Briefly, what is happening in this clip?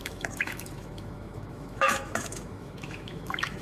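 Wet slices of raw papaya being lifted by hand out of salt water in a steel bowl.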